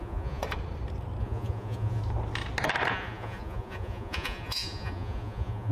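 Small metal clicks and clinks, with a short scrape a little past halfway, as billet roller rocker arms are worked off their pivots on a Predator 212 Hemi cylinder head.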